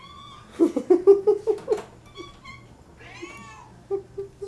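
House cats, a calico among them, meowing over and over. A high rising meow at the start, then a quick run of short lower calls about a second in, and another high meow past the middle.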